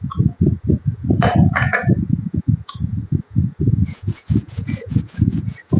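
Steel chisel blade rubbed back and forth on a wet sharpening stone in quick, even strokes, about four or five a second, a higher scratchy sound joining the strokes about two-thirds of the way in.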